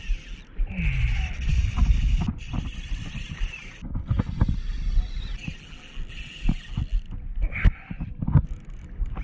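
Spinning reel's drag buzzing in short spells as a hooked jack crevalle takes line, over a low rumble of wind and water against the kayak, with scattered clicks and knocks.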